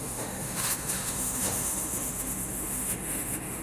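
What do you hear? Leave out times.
A kitchen surface being wiped with paper tissue: a rubbing noise with short scuffs over a steady high hiss.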